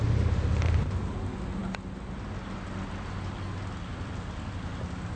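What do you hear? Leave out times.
G-scale model train running on garden track.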